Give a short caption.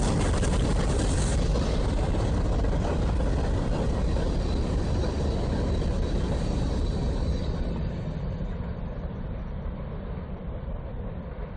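Freight train cars rolling past close by: a loud, steady rumble and rattle of steel wheels on the rails.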